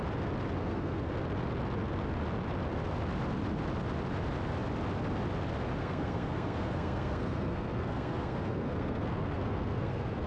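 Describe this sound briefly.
Steady drone of a small single-engine propeller aircraft in flight: engine, propeller and airflow noise that stays even throughout.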